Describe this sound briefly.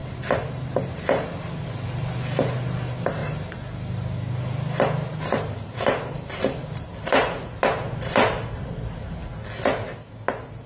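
Kitchen knife slicing shallots on a white plastic cutting board.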